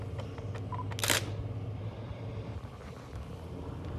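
A camera shutter sound: one short, sharp click about a second in, over a low steady room hum.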